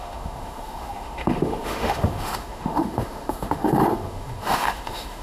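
Handling noise from unpacking parts: a few scattered knocks and short rustling clatters as metal brackets and packing are moved in a cardboard box.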